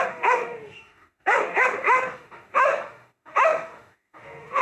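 Dog barking repeatedly at a cat: about eight loud barks, a quick pair at the start, a quick run of three in the middle, then single barks.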